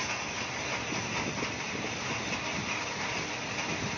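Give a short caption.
Engine lathe turning a long metal shaft: the cutting tool shears steadily along the spinning bar, a constant metallic hiss over the hum of the lathe running.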